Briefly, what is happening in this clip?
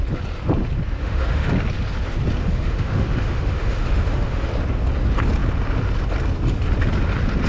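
Heavy wind buffeting on a GoPro Hero10 Black's microphone while riding along a bumpy dirt road. It is a steady rumble.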